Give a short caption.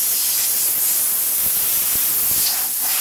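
Compressed air hissing from a blow-gun nozzle, blowing dust out of a desktop computer case: four short blasts.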